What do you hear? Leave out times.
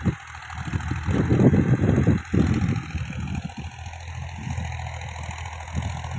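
Fiat Al-Ghazi tractor's diesel engine running steadily as it pulls a chisel plough through the soil, growing louder as it draws nearer.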